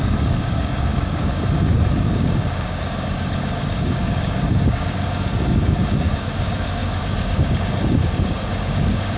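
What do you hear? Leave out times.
International Harvester tractor's diesel engine idling steadily, just after starting up, with smoke puffing from the stack as it catches.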